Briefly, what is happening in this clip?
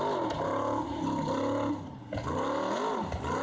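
Racing jet boat's engine running at high revs.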